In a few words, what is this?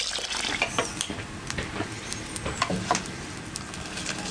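water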